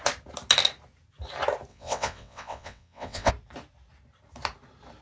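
Plastic drag-chain (cable chain) links being handled and snapped together by hand: an irregular run of sharp plastic clicks and clacks.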